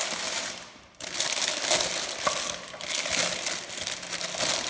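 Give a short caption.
Clear plastic packaging bag crinkling and rustling as hands handle it around a plastic toy dump truck.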